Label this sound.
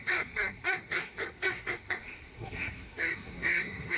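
duck call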